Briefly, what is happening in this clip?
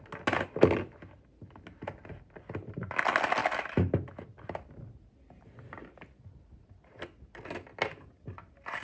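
A Lego candy machine with a coin mechanism being worked by hand. Plastic bricks and a slider click and clack, and coins drop and rattle through the mechanism.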